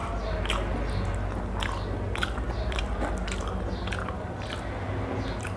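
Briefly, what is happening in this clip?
Close-up mouth sounds of a man eating fried eggs by hand.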